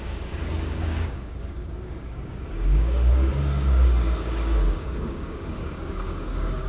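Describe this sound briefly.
Road traffic.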